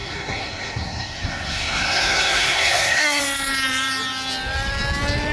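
Radio-controlled pylon racer plane making a high-speed pass: a high whine from its motor and propeller, loudest about one and a half to two and a half seconds in, then dropping in pitch as it goes by. A low rumble comes in near the end.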